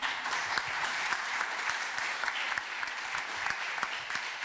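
Audience applauding: dense, steady clapping that starts suddenly and keeps going.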